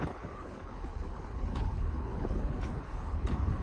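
Lamborghini driving at road speed, heard from inside the cabin: a steady low engine and tyre rumble with some wind noise.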